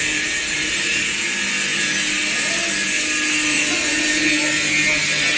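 Water gushing and splashing out of a stainless-steel paddle mixer's tub onto a concrete floor, a steady loud hiss, with a low steady hum from the mixer's drive running underneath.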